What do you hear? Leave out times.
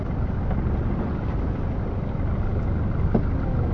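Steady rush of wind and sea noise with a low rumble, heard on a small open fishing boat.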